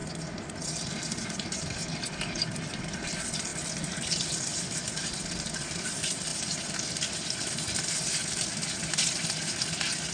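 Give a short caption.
Raw pork rib chunks frying in hot oil in a nonstick pan.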